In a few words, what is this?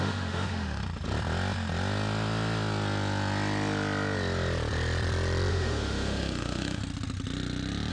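motorcycle engine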